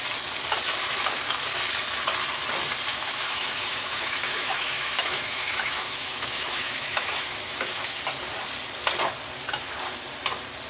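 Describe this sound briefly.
Bitter melon, tofu and pork sizzling in a frying pan while a wooden spatula stirs and scrapes them.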